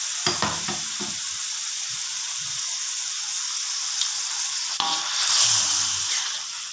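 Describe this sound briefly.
Blended spice paste sizzling in hot oil in a wok while a metal spoon stirs it, scraping and clinking against the pan.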